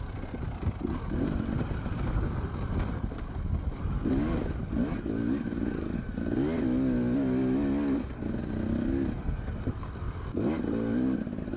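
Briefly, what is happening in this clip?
Off-road motorcycle engines revving hard and falling back over and over, their pitch rising and dropping as the bikes are ridden over rough ground.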